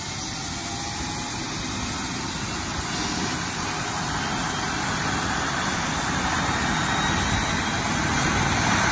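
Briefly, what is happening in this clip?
Airbus H135 P3 helicopter's twin Pratt & Whitney PW206B3 turboshaft engines and main rotor running up on the ground before take-off.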